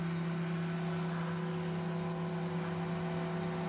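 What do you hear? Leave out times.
CNC router's spindle running steadily as the bit cuts a door-panel outline into a wood sheet: a steady hum with high overtones over the hiss of the cut.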